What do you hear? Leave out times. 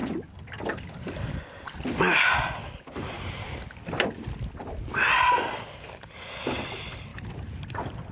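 Small waves slapping and lapping against an aluminium boat's hull, with wind on the microphone. There are repeated small knocks and several louder splashing swells.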